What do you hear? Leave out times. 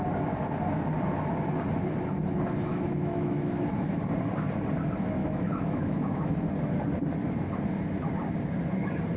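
Class 357 electric multiple unit running along the line, heard from inside the carriage: a steady rumble of wheels on rail.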